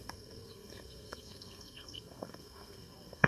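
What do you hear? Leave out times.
Shotgun shots at doves: five sharp reports.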